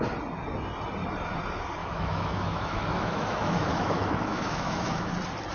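Steady background noise of road traffic, with no single sound standing out.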